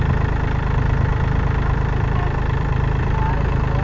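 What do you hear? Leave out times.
Kubota compact tractor's diesel engine running steadily while the tractor drives slowly.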